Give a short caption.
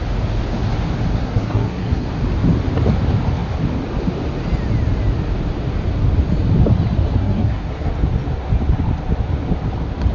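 Wind buffeting a GoPro Hero 5 Black's microphone as a steady low rumble, with ocean surf washing underneath.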